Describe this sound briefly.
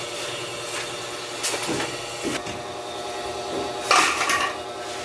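A cloth rubbing across PVC ceiling panels to wipe off dust, heard as a few short swishing strokes.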